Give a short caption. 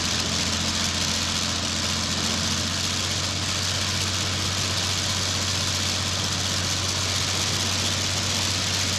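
Rolls-Royce V12 piston aero engine on a ground-run trailer, idling steadily with its propeller turning: a loud, even, low hum with no revving.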